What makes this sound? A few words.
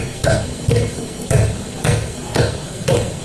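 ketchup bottle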